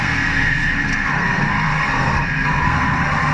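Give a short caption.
Dirt-track race car engine at racing speed, heard from inside the cockpit: loud and continuous, its pitch rising and falling as the driver gets on and off the throttle through the turns, with wind and chassis rattle underneath.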